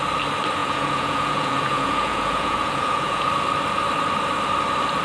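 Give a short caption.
Steady mechanical hum of a running motor.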